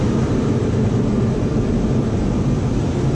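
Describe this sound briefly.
ETR 460 Frecciabianca electric train standing at the platform, its onboard equipment running with a loud, steady hum and whine.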